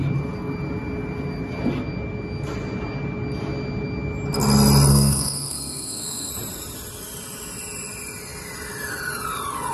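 CNC lathe running with a steady high electrical whine. About four and a half seconds in there is a loud clunk, and then the spindle drive's whine falls steadily in pitch over several seconds as the spindle slows down.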